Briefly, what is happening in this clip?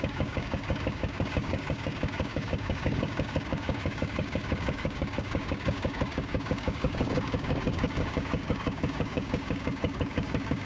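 Vintage single-cylinder stationary engines running.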